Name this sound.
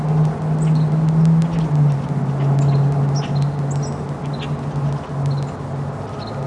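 car engine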